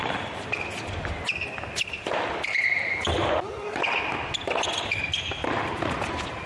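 Tennis rally on an indoor hard court: sharp racket hits and ball bounces about once or twice a second, with sneakers squeaking on the court between shots.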